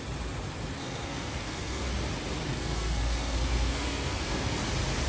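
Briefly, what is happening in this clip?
Heavy rain pouring steadily, with a low rumble that swells and fades as cars drive through the flooded street.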